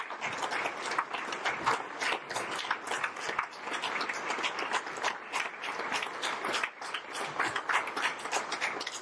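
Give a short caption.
Audience applauding: many people clapping densely and steadily.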